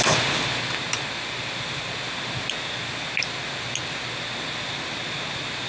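A few sharp computer mouse clicks: two loud ones at the start a quarter second apart, then four fainter ones spread over the next few seconds, over faint background hiss.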